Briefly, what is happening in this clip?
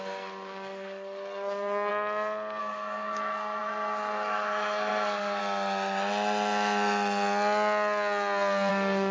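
DLE-222 two-stroke gas engine of a giant-scale RC Yak 54 running at high power in flight.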